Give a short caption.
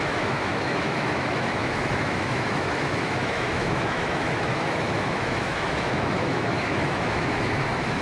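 Goods train rolling past at close range, a loud, even rushing noise as its overloaded wagon scrapes through the platform's roof sheeting.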